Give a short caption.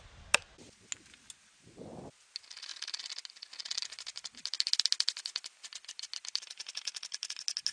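Hand tools working a wooden hammer handle.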